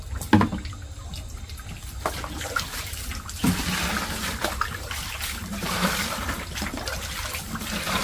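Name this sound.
water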